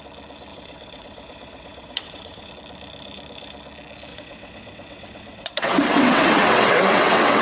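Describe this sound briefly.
Milk-tank wash box's sequence timer motor running with a faint steady hum.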